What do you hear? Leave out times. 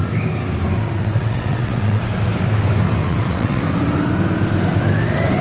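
Motorcycles riding past one after another, engines rumbling and revving as they accelerate by.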